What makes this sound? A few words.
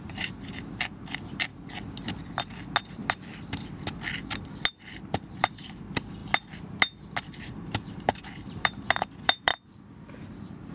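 spoon and mortar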